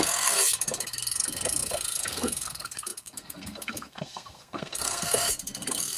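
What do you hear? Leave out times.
Shimano Biomaster 10000SW spinning reel cranked in irregular bursts, its gears whirring and clicking as braided line is wound in against a heavy fish on the line.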